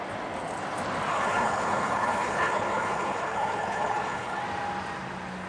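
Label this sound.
train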